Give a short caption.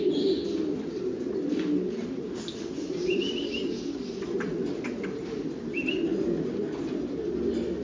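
Many Buchon Gaditano pouter pigeons cooing together in a loft, a steady overlapping chorus, with short high chirps now and then.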